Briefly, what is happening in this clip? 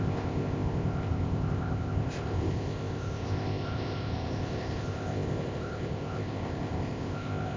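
Steady low mechanical rumble of engines or machinery.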